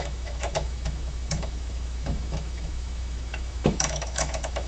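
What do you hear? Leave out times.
Irregular small clicks and taps of a hex key turning screws and knocking against the metal print-head carriage of an Elegoo Neptune 4 3D printer, over a steady low hum.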